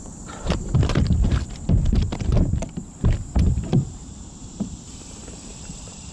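A run of about a dozen irregular knocks and thumps on a plastic kayak's deck over some three seconds, as a freshly caught catfish is shifted about on it and handled, over a steady high insect buzz.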